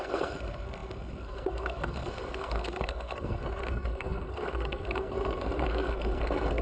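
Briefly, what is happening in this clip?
Mountain bike rolling fast along a dry dirt trail, heard from a camera on the rider: a steady rush of wind buffeting the microphone over the rumble and rattle of the tyres and bike on the dirt.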